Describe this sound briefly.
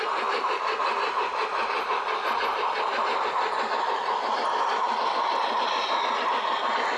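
Garden-railway model steam locomotives running along the track, a steady mechanical running sound with a fast, even rhythm.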